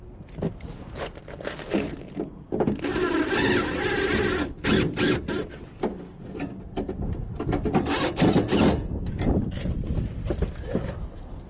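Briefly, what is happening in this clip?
DeWalt 20V cordless impact driver with a long extension bit running in several short bursts, amid clicks and clatter of tools and parts being handled.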